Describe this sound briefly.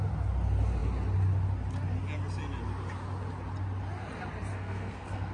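Street traffic.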